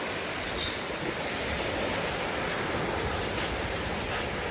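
Surf washing onto a sandy beach, a steady rush of breaking waves, with wind rumbling on the microphone.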